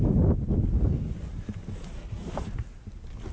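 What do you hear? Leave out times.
Wind buffeting the microphone in uneven gusts, with boots crunching and clicking on loose rock and scree as a hiker climbs a rocky gully.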